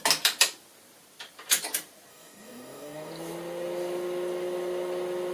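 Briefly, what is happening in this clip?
A 5.25-inch floppy disk going into the HP 4145A Semiconductor Parameter Analyzer's drive, with a few clicks and knocks as the drive door is latched.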